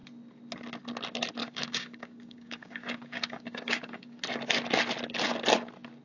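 Foil wrapper of a 2011-12 Artifacts hockey card pack being torn open and crinkled by hand, in two bursts of crackling: one about half a second in and a longer one around four and a half seconds in.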